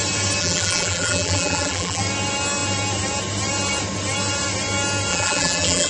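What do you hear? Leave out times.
Small electric motor drive of a Meccano round-the-pole helicopter model running, a steady electric hum and whine while the rotor spins and the arm circles the pole; the whine's pitch wavers slightly.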